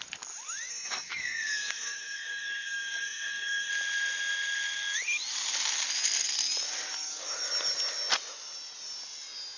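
Electric motor and propeller of a Durafly Micro Tundra RC plane whining up as the throttle opens. It holds a loud, steady high whine through the takeoff roll and steps higher in pitch about five seconds in. From about seven seconds in it fades and wavers in pitch as the plane climbs away.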